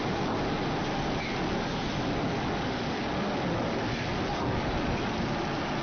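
Drinking-straw auto-packing machine running: a loud, steady, hiss-like mechanical noise with no clear rhythm.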